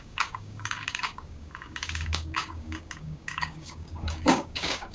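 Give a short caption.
Handling noises from small parts being worked by hand: scattered clicks and knocks of wood and metal pieces.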